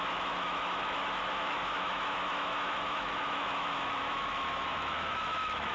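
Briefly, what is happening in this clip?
Arctic Cat Wildcat side-by-side driving on a dirt track: its engine runs steadily under a loud rush of wind and road noise that overloads the recording.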